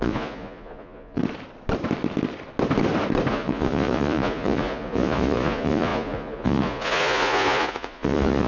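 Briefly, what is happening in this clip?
Aerial fireworks firing and bursting.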